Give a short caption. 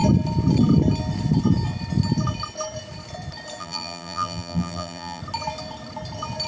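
Many bells on a grazing flock of sheep and goats clinking and ringing at many different pitches, on and off throughout.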